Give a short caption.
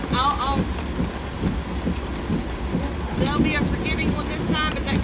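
Steady rain with the constant low rumble of an idling vehicle engine underneath; faint, indistinct voices come through a few times.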